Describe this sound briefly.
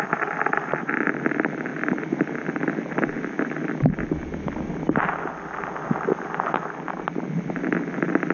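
Muffled underwater noise picked up by a submerged camera: a steady crackling wash of water with many small clicks.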